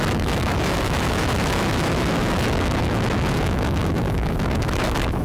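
Loud, steady wind noise on the microphone of a moving motor scooter, with scooter engines running underneath.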